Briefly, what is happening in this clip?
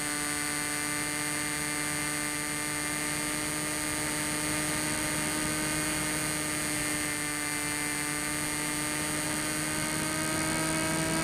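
Electric motor and propeller of a Tek Sumo foam flying wing, heard from the onboard camera in flight: a steady whine of several tones over rushing air.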